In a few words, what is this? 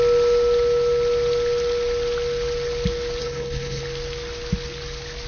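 singing bowl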